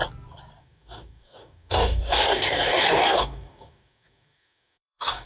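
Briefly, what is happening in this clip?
Plastic toy helicopter pushed and dragged through gritty sand, crunching and scraping.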